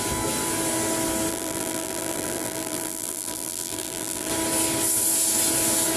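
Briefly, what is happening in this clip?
Tub vacuum cleaner running with a steady motor whine while its crevice nozzle is rubbed over dusty foam and plastic vacuum-cleaner parts.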